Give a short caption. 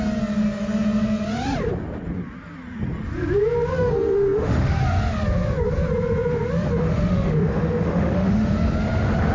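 Brushless motors and 5-inch propellers of an iFlight Nazgul Evoque F5 FPV quadcopter whining, the pitch rising and falling with the throttle.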